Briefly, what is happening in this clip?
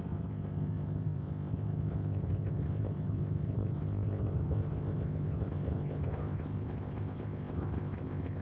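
SM42 diesel shunting locomotive's eight-cylinder diesel engine running under load as it moves a rake of freight wagons, a steady low throb that grows louder as the locomotive draws near, with the rolling of the wagons' wheels on the rails.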